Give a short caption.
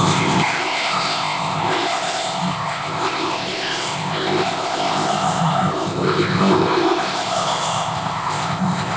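Several 125 cc two-stroke underbone racing motorcycles being ridden hard as a close pack, their engines rising and falling in pitch over and over with throttle and gear changes through the corners.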